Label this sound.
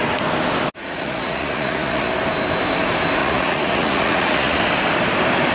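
jet engine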